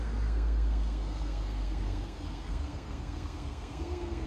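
Steady outdoor rumble and hiss, like wind buffeting the microphone or traffic, with one sharp knock right at the start.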